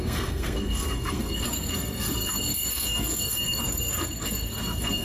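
Milk squirting into a steel bucket in a quick, steady rhythm as a Gir cow is milked by hand.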